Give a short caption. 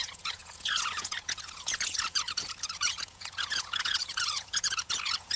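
Water splashing and pouring: a continuous rush packed with many small irregular splashes.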